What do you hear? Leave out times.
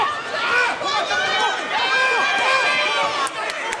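Boxing crowd at ringside, many voices shouting and calling out at once.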